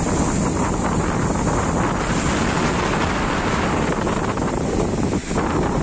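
Wind buffeting the microphone: a loud, steady rumbling rush, with a thin steady high hiss above it.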